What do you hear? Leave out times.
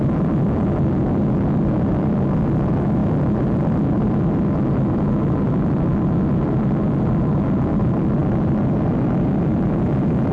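Steady cabin drone of a Boeing 737 jet airliner in level flight above the clouds: engine noise and air rushing past the fuselage, heard from a window seat, with a faint steady high tone running through it.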